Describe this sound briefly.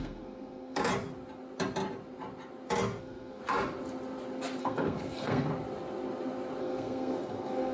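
Body hammer striking a sheet-steel rust-repair patch panel against a dolly to knock the sunken panel up.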